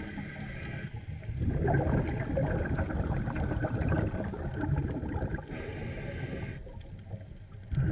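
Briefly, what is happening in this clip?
Scuba diver breathing through a regulator underwater.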